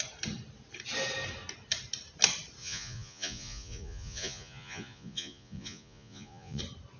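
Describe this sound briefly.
Screwdriver turning a screw in a Sujata mixer's universal motor frame: irregular small clicks and scrapes of metal on metal, with a couple of brief soft rustles.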